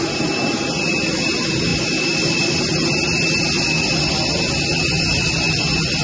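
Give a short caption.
Steady engine drone with a low rumble and thin, constant high-pitched whines over it.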